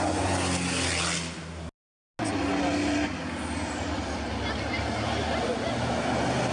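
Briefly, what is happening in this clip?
Racing trucks' diesel engines running hard on the circuit, their drone swelling and easing as the trucks come down the straight.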